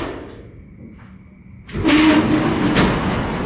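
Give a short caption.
Metal roll-up shop door.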